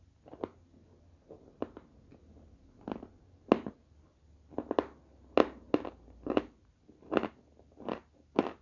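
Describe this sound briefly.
Close-miked crunching and chewing of lumps of edible chalk.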